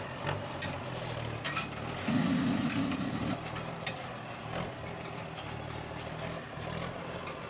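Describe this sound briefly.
M35A2 6x6 army truck, loaded with sugar cane, running at low speed as it crawls over a rocky track, with scattered knocks and clanks.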